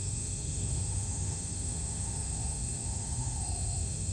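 Steady high insect drone over a constant low rumble, with no distinct eating sounds standing out.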